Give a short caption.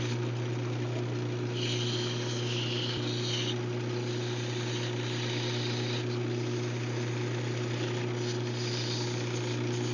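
Wood lathe running at reduced speed with a steady hum, while sandpaper held against the spinning cocobolo duck call hisses in spells that come and go.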